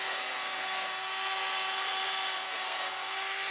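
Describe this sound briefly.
Dirt Devil AccuCharge cordless hand vacuum running with its built-in crevice tool, a steady high motor whine over a rush of air as it sucks caraway seeds out of carpet at the foot of a wall.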